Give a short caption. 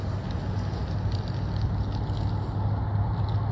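Vehicle engine running steadily, heard from inside the cab as a low hum under road or wind noise.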